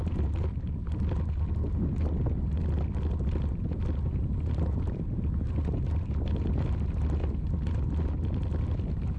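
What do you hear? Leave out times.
Wind buffeting a GoPro Hero5 Session's microphone as it rides on a bicycle over a gravelly dirt track: a loud, deep, continuous rumble with many small knocks and rattles from the bumps, and a faint steady whine underneath.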